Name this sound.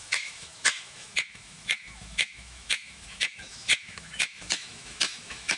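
wood knocking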